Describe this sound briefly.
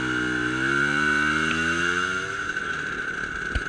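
Motor scooter engine running while the scooter is ridden.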